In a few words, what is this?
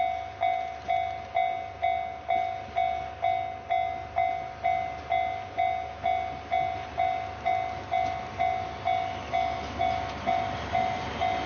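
crossing bell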